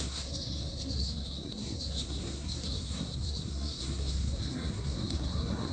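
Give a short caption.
Old engine oil trickling from a motorcycle's drain holes into a drain pan of oil, a faint steady pour.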